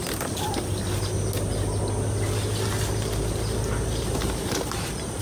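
Outdoor orchard ambience: a steady high insect drone over a low rumble, with a couple of sharp clicks.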